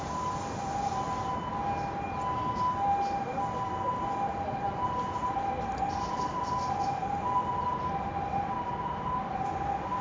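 An emergency vehicle's two-tone hi-lo siren. It keeps switching between a higher and a lower pitch, each held for a little over half a second. This is the 'pee-poh' pattern of a Japanese ambulance.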